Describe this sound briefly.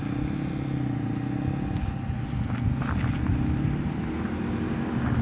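HobbyZone Super Cub S RC airplane's electric motor and propeller whining, the pitch gliding up and down with throttle and distance.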